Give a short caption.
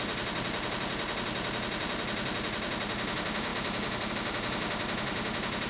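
Top-loading washing machine running with a loud, fast, continuous rattling knock that keeps the same pace throughout.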